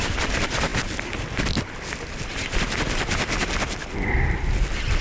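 Fishing reel clicking rapidly and unevenly close to the microphone as line is wound in, with one sharper click about one and a half seconds in.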